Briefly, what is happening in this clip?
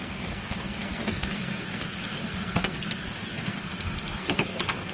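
Miniature railway train running along its track: a steady rumble of the small wheels on the rails, with scattered sharp clicks as they cross rail joints.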